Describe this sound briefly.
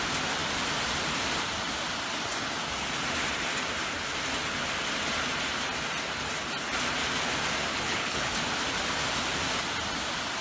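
Steady, heavy rain falling without a break.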